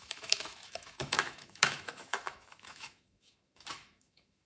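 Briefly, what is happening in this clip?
Plastic packaging of a fishing lure being opened by hand.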